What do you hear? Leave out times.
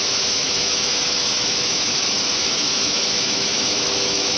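PET bottle recycling and washing line machinery running: a loud, steady rushing din with a constant motor hum under it.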